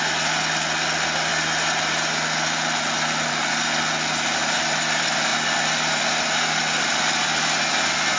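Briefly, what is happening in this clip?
TimberKing 2000 bandsaw mill running steadily under load, its engine and band blade sawing lengthwise through a cant of Elaeocarpus grandis: an even, unbroken sawing noise over a steady engine hum.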